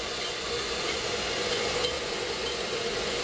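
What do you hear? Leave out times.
Accuturn brake lathe running, its motor and drive turning the mounted brake drum with a steady mechanical hum.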